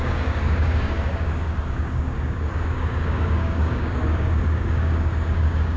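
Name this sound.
engine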